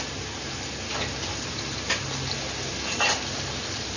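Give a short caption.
Wooden spatula stirring thick saag frying in a metal pot.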